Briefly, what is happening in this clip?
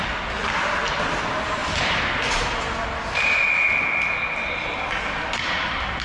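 Ice hockey play in an indoor rink, heard from the stands: voices calling out over a steady hall noise.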